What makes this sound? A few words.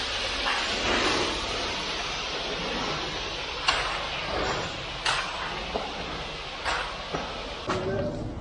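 concrete tools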